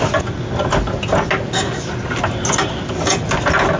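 Irregular small clicks and taps as wire connectors are pushed onto circuit-board pins, with a cluster of quick clicks near the end.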